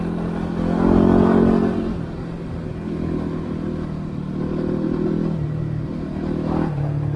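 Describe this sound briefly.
Yamaha WR250R's 250 cc single-cylinder four-stroke engine revving up and down repeatedly as the motorcycle is ridden.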